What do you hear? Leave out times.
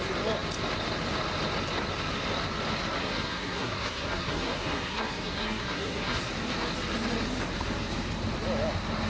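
Diesel engine of a backhoe loader running steadily, with people's voices under it.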